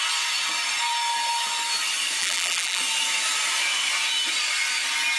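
Loaded HXA coal hopper wagons rolling past at close range: a steady grinding noise of steel wheels on rail, with thin high-pitched wheel squeals coming and going.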